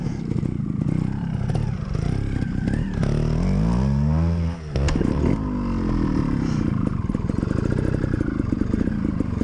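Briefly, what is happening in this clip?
GasGas TXT 250 trials bike's two-stroke single-cylinder engine running at low revs, with repeated throttle blips that rise and fall in pitch several times. The bike is new and still being run in.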